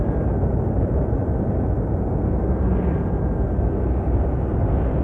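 Steady rumble of road, engine and wind noise from a vehicle driving behind an intercity bus, with a faint thin whine in the middle.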